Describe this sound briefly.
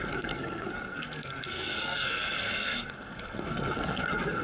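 Scuba diver breathing through a regulator, heard underwater through a GoPro's waterproof housing.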